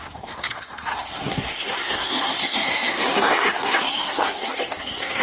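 Crunching and scuffing on gravel, with a steady hiss behind it.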